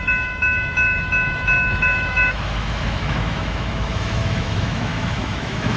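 A railroad grade-crossing bell rings about three strikes a second and stops about two and a half seconds in. Under it, and on after it, is the low rumble of a passing freight train.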